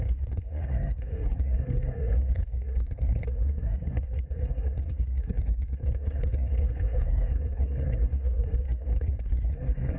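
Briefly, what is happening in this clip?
Wind rumbling on the microphone of a camera mounted on a moving road bike, a steady, loud low rumble mixed with road noise from the riding.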